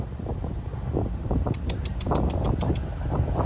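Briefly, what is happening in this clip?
Wind buffeting the microphone over the low, steady rumble of a boat's diesel engine.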